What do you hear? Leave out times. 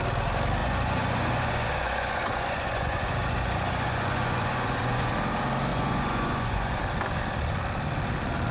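Ural sidecar motorcycle's flat-twin engine running steadily under way, with wind and road noise over it.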